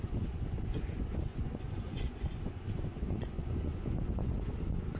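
Steady low rumble with a few faint light clicks, as of small balm jars being handled.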